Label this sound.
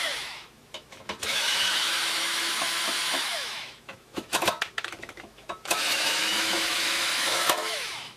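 electric screwdriver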